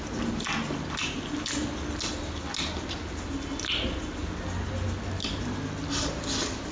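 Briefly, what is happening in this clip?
A person biting and chewing meat off a large chicken leg.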